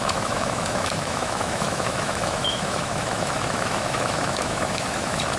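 Steady hiss of a portable gas burner under a pot of stew at the boil, with scattered snips of kitchen scissors cutting chunks of pork and two loud clatters near the end.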